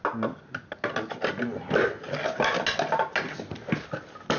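Irregular metal clinks and knocks of tools and steel transmission parts being worked and handled, with a sharper knock near the end.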